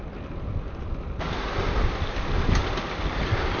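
Wind on a bike-mounted camera's microphone and road-bike tyres rolling on tarmac while riding, a steady rushing noise that turns brighter and hissier abruptly about one and a half seconds in.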